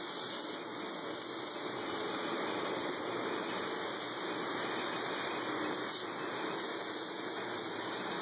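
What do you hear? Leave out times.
Water gushing and splashing steadily in an aloe leaf washing line: recirculating, churning water in the immersion washer tank and water spray jets over the brush rollers.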